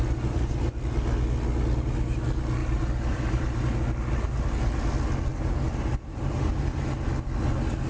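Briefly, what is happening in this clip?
Single-engine Lancair Legacy's piston engine and propeller running steadily while taxiing, heard inside the cockpit.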